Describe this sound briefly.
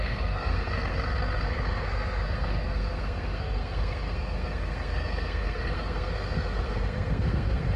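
Heavy diesel boat engine running steadily, its pitch drifting slowly lower.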